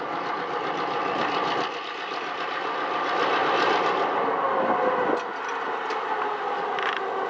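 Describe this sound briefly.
A lash-up of four Clyde EMD 49 class diesel-electric locomotives hauling a grain train at low speed, engines running with wheel and rail noise, growing louder as they approach.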